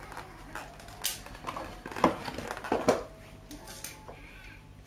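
Stiff clear plastic clamshell packaging being handled and squeezed, giving a few separate crackles and knocks.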